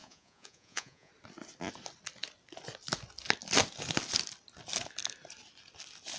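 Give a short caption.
Plastic shrink-wrap being torn and peeled off a DVD case by hand. A few scattered clicks and light crackles come first.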